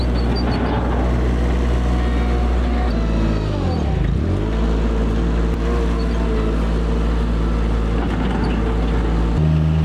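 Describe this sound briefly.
Engine of a compact loader running steadily under the operator, heard from the seat while driving.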